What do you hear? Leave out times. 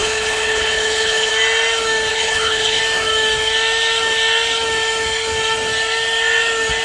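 AutoGrandpa 12V handheld car vacuum cleaner running steadily with a high-pitched motor whine over an airy rush of suction, its nozzle working over a carpeted car floor mat to pick up bits of paper.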